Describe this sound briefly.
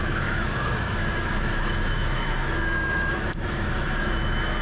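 Steady mechanical drone of a large fishing boat's onboard machinery.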